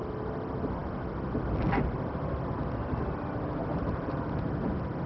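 A car driving at speed, its engine and road noise heard from inside the car, the engine note shifting as it speeds up and slows. A single short knock sounds about one and a half seconds in.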